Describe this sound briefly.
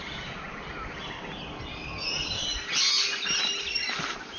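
Birds chirping.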